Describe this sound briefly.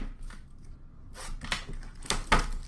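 Hands handling a sealed box of Upper Deck hockey cards: irregular crinkles and rustles of plastic wrap and cardboard with sharp taps.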